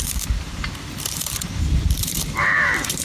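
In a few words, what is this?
crow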